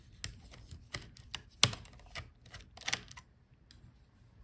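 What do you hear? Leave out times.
Irregular small clicks and ticks of a precision screwdriver turning out the screws that hold a laptop's heatsink and cooling fan, with the light clatter of small metal and plastic parts being handled.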